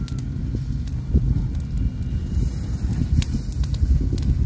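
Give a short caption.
Wood fire in a fire pit crackling, with scattered sharp pops over a steady low rumble.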